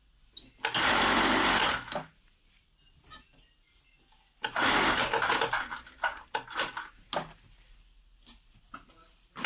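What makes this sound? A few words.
sewing machine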